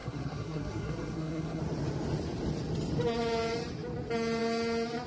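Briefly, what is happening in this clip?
Passenger train running along the track, heard from an open coach window.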